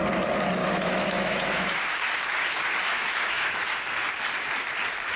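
Audience applauding steadily. Several steady low tones sound under the clapping for about the first two seconds.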